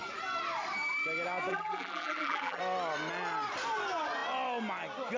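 Live crowd, many of them children, shouting and cheering, with many high voices yelling over one another.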